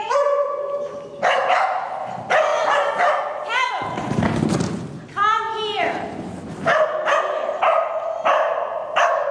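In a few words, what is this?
dog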